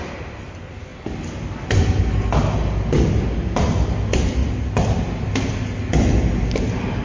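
Footsteps climbing stairs: a regular thud about every 0.6 seconds, over a low steady rumble.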